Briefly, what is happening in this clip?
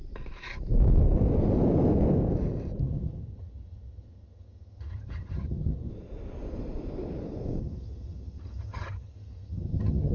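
Wind buffeting an action camera's microphone as the jumper swings on the rope.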